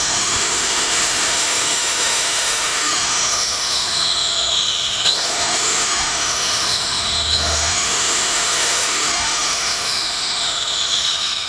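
Total marble cutter's electric motor running with no load, its diamond disc spinning free: a high whine that climbs fast as it is switched on, then slowly sinks as it winds down. It is triggered again twice, about five and seven and a half seconds in, each time whining back up before sinking away near the end.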